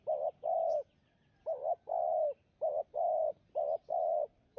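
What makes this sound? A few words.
dove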